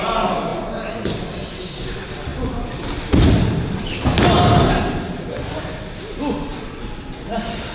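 Two heavy, booming thuds of bodies striking a wrestling ring's mat, about a second apart, the second with a sharp slap on top, over the voices of the crowd.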